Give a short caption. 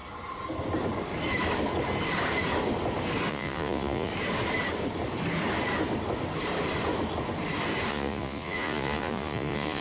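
SBB double-deck passenger train passing close by on electrified track.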